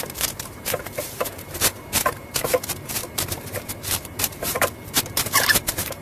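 Handling noises: a string of irregular light clicks and short rustles as felt on a poker table is pushed and smoothed by hand and a tape measure is handled.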